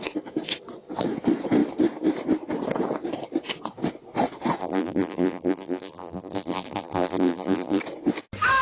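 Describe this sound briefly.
A man chewing and crunching Oreo cookies noisily, right at the mic, with scraping of hands and cookies against a metal tin that makes it sound hollow.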